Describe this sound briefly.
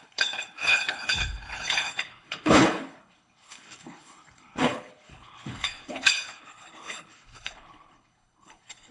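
Steel wrench and socket clinking and knocking against the cylinder-head bolts of a tractor diesel engine as the head bolts are loosened. The strikes come irregularly, several with a short metallic ring.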